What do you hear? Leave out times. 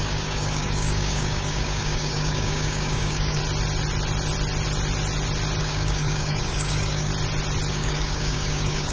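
Steady hiss with a mains hum and several steady tones over it, unchanging throughout, with no distinct events.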